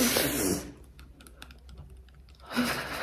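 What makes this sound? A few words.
woman's voice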